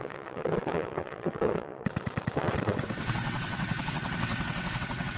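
AH-64 Apache helicopters flying past, their rotors beating in a fast, even chop. About halfway through, a steady high turbine whine comes in over a continuing rotor beat.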